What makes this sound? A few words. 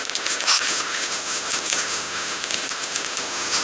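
knife whittling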